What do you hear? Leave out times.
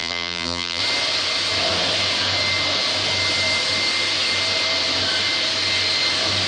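LINAX floor grinder running steadily as its rotating disc head grinds a concrete floor, together with the hiss of its dust-collector vacuum. A steady high whine sits over the noise, which does not let up.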